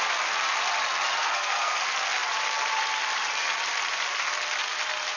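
Theatre audience applauding, a dense steady clapping that slowly gets quieter.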